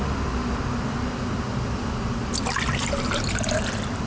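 Water splashing briefly, starting about two and a half seconds in and lasting just over a second, over a low steady background rumble.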